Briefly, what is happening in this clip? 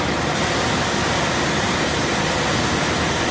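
Caterpillar C15 diesel engine of a boom truck running steadily while it drives the crane's hydraulics, the boom swinging and extending.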